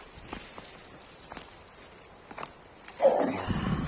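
Dry dead twigs and bracken rustling and crackling as a hand pushes through them, with scattered small snaps and a louder burst of crackling near the end.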